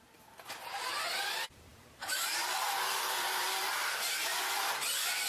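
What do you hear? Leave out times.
Vintage Radio Shack Off-Roader 4x4 RC truck's electric drivetrain whining as it drives, the pitch rising and falling with the throttle.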